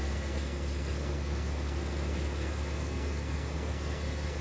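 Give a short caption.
BRTC bus engine running under way, heard from inside the driver's cab.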